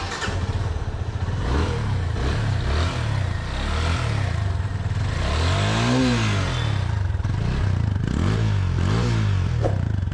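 Yamaha FZ25's single-cylinder engine starting about half a second in, then idling with several quick throttle blips, the revs rising and falling each time. It has just been fitted with a new paper air filter.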